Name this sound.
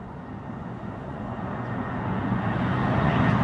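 jet airliner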